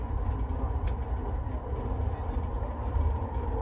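Interior running noise of a Bombardier Innovia Metro 300 (ART Mark III) SkyTrain car moving along the guideway: a steady low rumble with a steady whine over it, and one sharp click about a second in.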